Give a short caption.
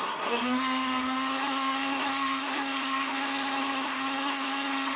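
Countertop blender running steadily, pureeing fresh corn kernels with water.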